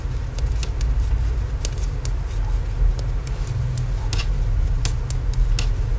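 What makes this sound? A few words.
knitting needles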